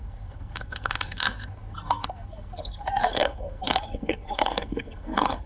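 Biting into a chocolate-coated ice cream bar: the hard chocolate shell cracks with a crisp crunch about a second in, followed by several separate chewing sounds.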